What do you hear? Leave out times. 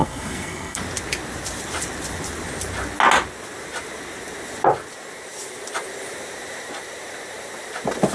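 Small steel sprocket nuts clinking as they are picked up and set down on a workbench: a few separate clicks.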